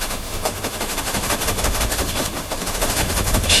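Paintbrush tapping and dabbing against the canvas, a fast, even run of small taps.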